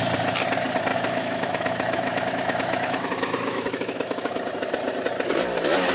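Peugeot Speedfight 100 scooter's air-cooled 100cc two-stroke single running steadily after a new crankshaft, bearings and seals were fitted. Near the end the throttle is blipped, and the pitch rises and then falls away.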